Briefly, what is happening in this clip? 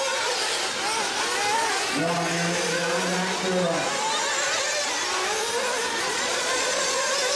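Several nitro-powered 1/8-scale RC buggy engines racing at once, their high-pitched whines overlapping and constantly rising and falling in pitch as the cars accelerate and brake around the track.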